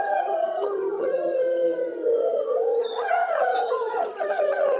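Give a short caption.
A pack of gray wolves howling together in chorus: several long, overlapping howls at different pitches, some held steady and others gliding and wavering. Choppier, higher calls break in at times.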